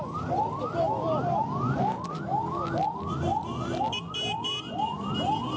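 Vehicle siren on a fast yelp, a rising sweep repeating about two and a half times a second. A second, higher tone joins about three and a half seconds in.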